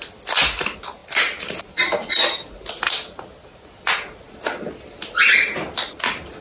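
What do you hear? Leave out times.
Foil wrapper and cardboard sleeve of a block of DAS air-dry modelling clay being torn open and peeled off by hand: irregular crinkling and rustling, with a few soft knocks.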